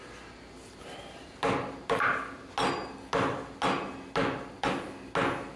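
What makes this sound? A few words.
hammer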